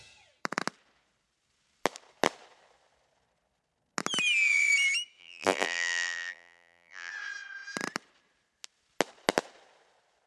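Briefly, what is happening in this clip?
A 500-gram, 25-shot fan cake firework firing a sequence of sharp launch cracks, with two volleys of whistling mines whose whistles fall in pitch.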